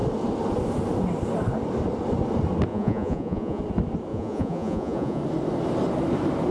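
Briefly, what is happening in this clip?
A metre-gauge Rhaetian Railway train running on the rails.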